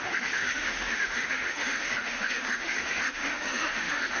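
Many ducks quacking at once in a steady, unbroken chatter.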